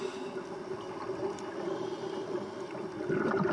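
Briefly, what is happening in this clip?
Scuba diver breathing through a regulator underwater.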